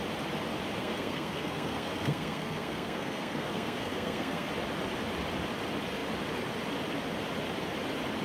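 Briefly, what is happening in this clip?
Floodwater rushing through a corrugated metal culvert pipe, a steady loud rush of water churning around a person's legs.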